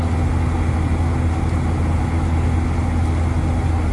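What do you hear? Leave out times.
Cabin noise inside a Boeing 737-900ER in flight, heard from a window seat beside the wing: the CFM56-7B turbofans and the airflow give a steady, deep drone with a constant hum.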